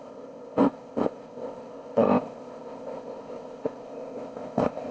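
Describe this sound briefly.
Radio spirit box sweeping stations: a hiss of static broken by about ten short, chopped bursts of radio sound.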